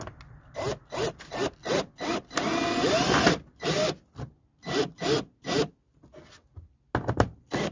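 Power drill driving 2.5-inch screws through a light-mounting bracket into the house wall, run in short bursts of the trigger about two a second, with one longer run whose pitch bends up and down about two to three seconds in.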